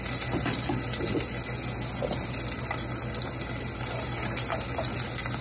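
Onions, chillies and ginger sizzling steadily in hot oil in a nonstick saucepan, with a few light taps of a spatula as they are stirred.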